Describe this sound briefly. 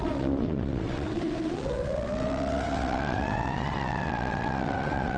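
Brushless motors and propellers of a Geprc Mark 5 FPV quadcopter whining.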